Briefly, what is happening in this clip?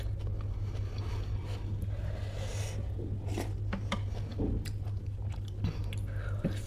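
Close-up mouth sounds of eating ghugni (spiced pea curry): wet chewing and small lip and tongue clicks, over a steady low hum.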